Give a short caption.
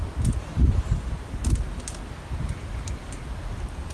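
Campfire crackling, with scattered sharp pops and snaps over a low, irregular rumble.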